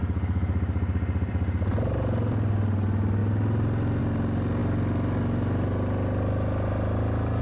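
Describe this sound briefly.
ATV engine running steadily as the machine rides a dirt trail.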